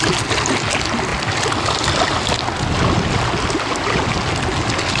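Small waves lapping and splashing against a concrete shoreline, a steady wash of water with many small splashes.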